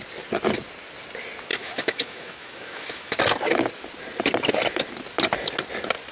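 Scattered clicks, scuffs and scrapes of a climber's boots, gloves and gear against rock, heard close on a helmet camera, with a longer scrape about halfway through and a quick run of clicks near the end.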